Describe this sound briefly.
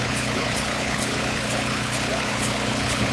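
Small engine-driven water pump running steadily at a constant pitch, feeding a high-pressure water jet, with a steady hiss of spray over it. Faint irregular high clicks come through on top.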